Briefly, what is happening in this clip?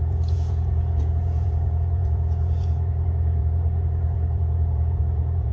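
Steady low machine hum with a faint steady tone above it, unchanging throughout.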